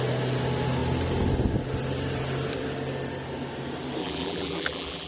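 A steady mechanical drone with a low hum and an even hiss, and a light click about four and a half seconds in.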